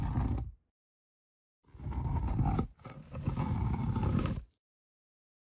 Sound effects > Other
Stone muted - Scraping with grass
Granular stone pushed onto a stone and grass surface. * No background noise. * No reverb nor echo. * Clean sound, close range. Recorded with Iphone or Thomann micro t.bone SC 420.